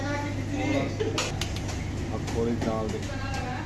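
Commercial kitchen ambience: a steady low hum under faint background voices, with a few light clinks of utensils.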